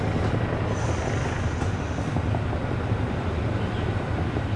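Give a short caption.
Helicopter noise from a CH-47 Chinook, its tandem rotors and turbine engines running: a steady, loud, low throbbing beat.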